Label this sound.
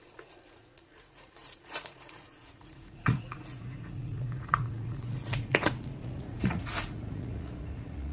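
resin mold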